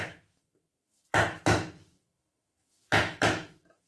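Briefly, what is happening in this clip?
Hammer striking a flat metal bar laid across a new hub seal, tapping the seal into the back of a Land Rover front hub.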